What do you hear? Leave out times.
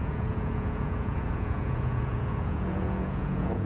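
Cars running at highway speed, heard from inside a car's cabin: steady road and engine noise.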